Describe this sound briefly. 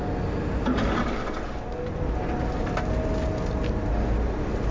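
John Deere 345 excavator's diesel engine running steadily under hydraulic load, heard from inside the cab as the boom and bucket work, with a few short knocks along the way.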